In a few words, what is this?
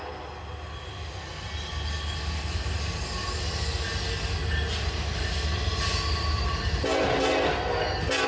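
freight train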